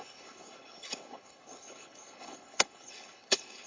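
A hand hoe's blade chopping into the soil of a planting row to dig a hole, with two sharp strikes in the second half and fainter ones about a second in.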